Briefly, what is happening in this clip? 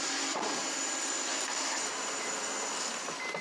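Steady hissing of self-service car wash machinery, with a few handling knocks.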